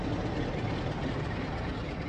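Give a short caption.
Rear of a fast-moving passenger train passing: coaches rolling over the rails and the Class 47 diesel locomotive 47580 on the tail, its Sulzer V12 engine running. The train's sound holds steady.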